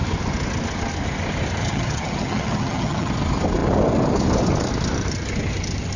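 Vintage farm tractor diesel engines running at low revs as the tractors drive past. A Zetor Super 50's four-cylinder diesel passes close about three and a half seconds in and is loudest then.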